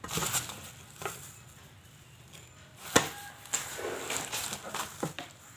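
A fabric sling bag being handled: light rustles and taps, with one sharp knock about three seconds in, then more rustling.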